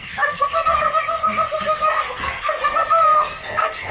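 Young Belgian Malinois giving one long, high, quavering whine of about three seconds while worked up on a bite rag during protection training.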